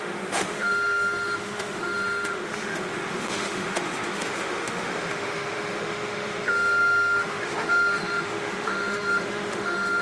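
A backup alarm on heavy equipment beeping, about half a second per beep: twice near the start, then four more a second apart in the latter half. Under the beeps a machine engine drones steadily, and there are a few sharp clicks.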